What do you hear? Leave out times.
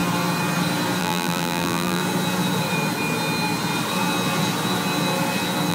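Electric motors and propellers of a small remote-controlled half-sphere flying craft, running steadily in flight: a constant whir with a high whine that wavers slightly in pitch as the throttle changes.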